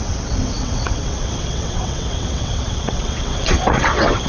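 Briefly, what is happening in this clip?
Steady chorus of insects, several high, even buzzing tones held throughout.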